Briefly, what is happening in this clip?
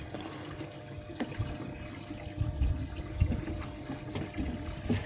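Water trickling and splashing close by, with scattered knocks and handling noises.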